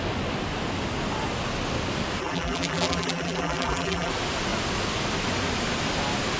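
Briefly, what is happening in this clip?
Devi's Fall waterfall: a loud, steady rush of falling water.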